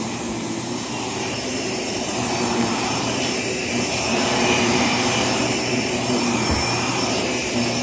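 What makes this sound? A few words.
vacuum cleaner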